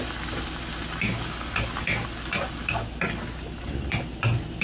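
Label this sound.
stirring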